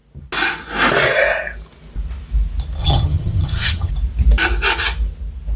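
Chef's knife blade scraping across a wooden cutting board, gathering diced red onion: one long scrape starting about half a second in, then several shorter scrapes.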